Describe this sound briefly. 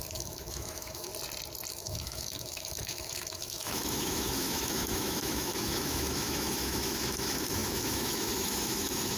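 Water running and dripping from the plastic tap of a homemade wood-fired oil-tin water heater, splashing onto the ground.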